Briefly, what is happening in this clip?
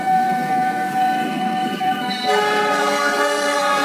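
Steady multi-note railway warning sound.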